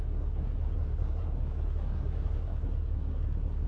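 Steady low rumble of a fishing boat's engine under way, with water rushing and churning along the hull.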